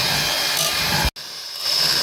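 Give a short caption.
Electric hand mixer running steadily, its beaters whisking egg yolks and powdered sugar in a stainless steel pot to whip the mix until it doubles in volume.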